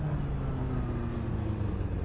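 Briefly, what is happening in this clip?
Sport motorcycle engine heard from the rider's seat over constant wind rush.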